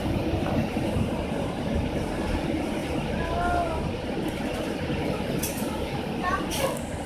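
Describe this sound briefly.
Inside a city transit bus on the move.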